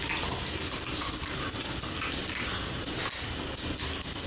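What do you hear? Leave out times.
A cocker spaniel gnawing and crunching a pork bone: irregular sharp cracks and clicks.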